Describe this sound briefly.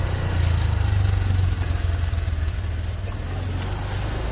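Motorcycle engine running as the bike rides along, a steady low hum under a rushing noise, recorded from the pillion seat.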